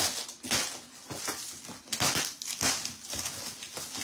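Cardboard box and packaging being handled and opened: rustling and crinkling, with about five sharper scrapes or knocks spread through.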